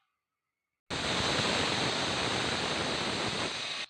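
Stovetop aluminium pressure cooker whistling: steam rushes out under the weight valve in one steady hiss for about three seconds, starting about a second in and cutting off abruptly, the sign that the cooker has come up to pressure.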